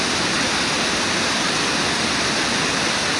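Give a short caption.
Brooks Falls, a wide low river waterfall, rushing steadily: an even, unbroken wash of falling white water.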